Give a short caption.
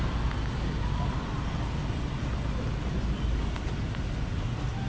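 Steady low rumble of road traffic.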